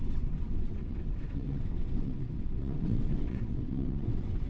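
Volvo B450R coach driving along, a steady low rumble of engine and road noise.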